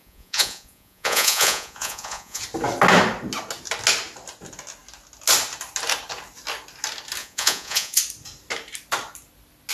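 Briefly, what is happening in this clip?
A small screwdriver and loose screws clicking and scraping on a laptop's plastic bottom case as the screws are taken out: irregular light clicks and taps.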